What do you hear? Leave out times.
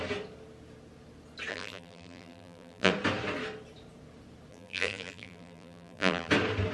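Standing water being scooped out of a front-loading washing machine's drum with a ceramic mug and poured into a plastic basin, in about four separate pours with the mug knocking against things. The machine has failed to drain and is being emptied by hand.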